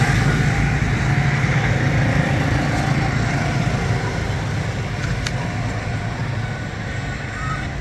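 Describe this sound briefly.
Go-kart engines running as the karts lap the track, the hum swelling and easing with speed.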